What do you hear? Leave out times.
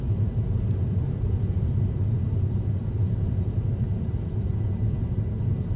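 Semi truck's diesel engine running with a steady low rumble, heard from inside the cab.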